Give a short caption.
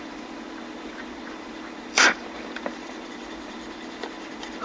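Scattered rustles, clicks and knocks of small objects being handled and moved about.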